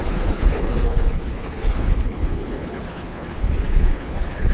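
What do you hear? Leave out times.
Jet airliner engines passing: a steady rush of noise over a heavy low rumble that swells and fades several times, with a faint whine that slowly drops in pitch.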